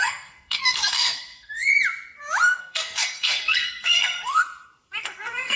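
Indian ringneck parakeets calling: a string of short, squeaky calls, each sliding up or down in pitch, with a brief pause about five seconds in.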